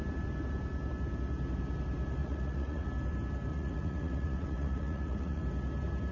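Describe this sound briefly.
Helicopter in flight, heard from inside the cabin.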